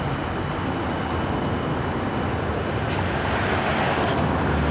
Poznan, downtown, Roosevelt street - in front of construction site
recorded at a tram stop, next to a big construction site of a new tram station. various sounds of construction workers moving and dropping building materials, shouting commands at each other. lots of traffic, trams passing in front of the mics, people going in all directions.
Poznan, Poland, March 2014